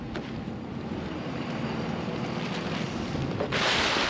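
Wind buffeting the microphone with a steady rush, rising suddenly to a loud gust about four seconds in. A faint knock near the start.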